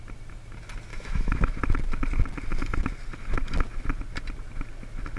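Steady low engine hum of a party boat, with wind buffeting the microphone and irregular knocks and splashes that grow louder about a second in.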